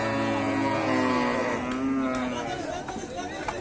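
Cow mooing: one long, low call over the first second and a half, then a higher call, with men's voices shouting around it.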